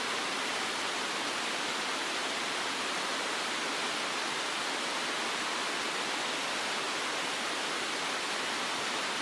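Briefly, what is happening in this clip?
Constant white noise used as a baby sleep aid: an even, steady hiss that does not change.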